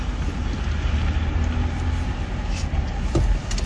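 Steady low rumble inside a car cabin, the engine and road noise of the car as it drives, with a couple of faint clicks near the end.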